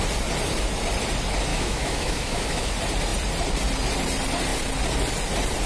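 Loaded container flat wagons of a freight train rushing past at speed: a loud, steady rumble and rattle of steel wheels on the rails.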